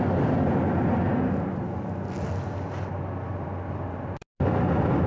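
Steady road and engine noise heard inside a moving Toyota's cabin at highway speed. The sound cuts out for a moment about four seconds in, then resumes.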